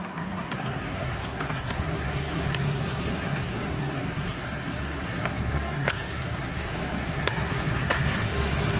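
Steady low machine hum in the background, with a few sharp clicks and clinks of metal steering-rack parts being handled, the loudest about five and a half seconds in.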